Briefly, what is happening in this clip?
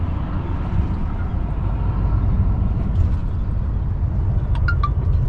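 Truck engine and road noise heard inside the cab of a moving truck: a steady low drone.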